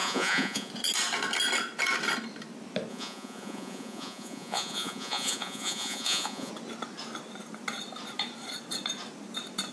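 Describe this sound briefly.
Stainless-steel sev press parts clinking and knocking as the press is taken apart, its fine mesh plate set in and oiled.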